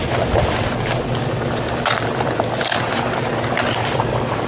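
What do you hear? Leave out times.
Large pot of rice and water bubbling on a wood-fired stove, a steady boiling hiss, with a few short crackles and rustles as banana leaves are pressed down over the rice.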